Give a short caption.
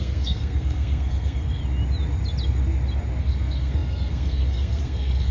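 Small caged competition songbirds singing short, quick chirping phrases in loose clusters over a steady low rumble.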